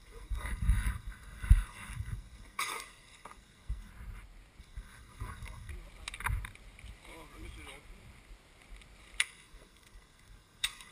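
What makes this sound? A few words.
branches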